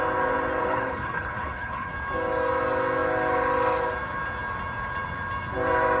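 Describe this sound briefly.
Air horn of the lead CSX GE ES44AH diesel locomotive sounding a series of long and short chord blasts, the warning for the road crossings ahead. A low diesel rumble runs underneath.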